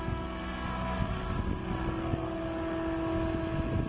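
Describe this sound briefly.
SAB Goblin 770 electric RC helicopter in flight: a steady whine from its motor and rotor, made of several held tones. Wind gusts on the microphone add an uneven low rumble.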